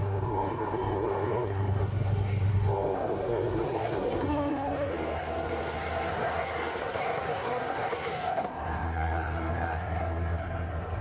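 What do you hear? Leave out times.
Amtrak passenger train passing at speed, its locomotive horn sounding a multi-note chord in three long blasts.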